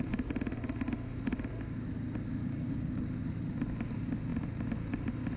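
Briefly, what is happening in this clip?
Off-road vehicle driving with its engine running steadily at a low, even pitch, while the body rattles and clatters over rough ground.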